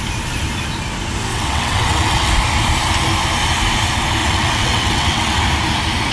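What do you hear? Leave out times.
A 7.25-inch gauge live steam model of a Union Pacific Big Boy locomotive running, heard as a steady hiss and low rumble with a few faint clicks.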